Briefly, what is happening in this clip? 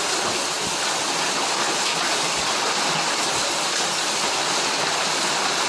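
Heavy rain pouring down in a strong storm, a dense, steady hiss of falling water.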